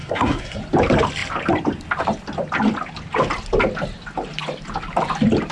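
Small waves lapping and slapping against an aluminum fishing boat's hull, in short irregular splashes.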